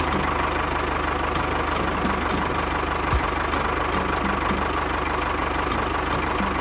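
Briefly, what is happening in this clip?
An engine running steadily at an even speed, cutting in suddenly and stopping suddenly.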